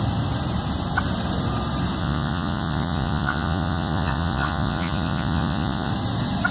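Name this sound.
turkey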